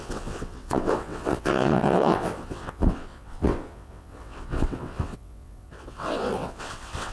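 Throw pillows being handled: fabric rustling and several soft thumps as cushions are moved and set down, with a pillow-cover zipper being worked.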